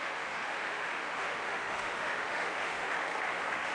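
Audience applauding steadily in a hall at the end of a talk.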